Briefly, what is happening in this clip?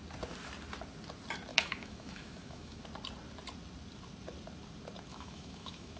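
German Shepherd chewing a mouthful of food taken off a fork.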